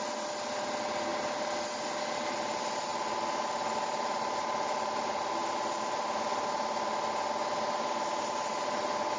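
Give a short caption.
Compressed-air paint spray gun hissing steadily as a coat of blue paint is sprayed on a car body.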